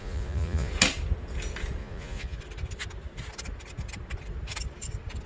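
Metal hand tools and bike parts clinking and scraping as they are handled: a couple of sharp clicks, then a run of small ticks and rubs. A fan runs with a steady low hum underneath.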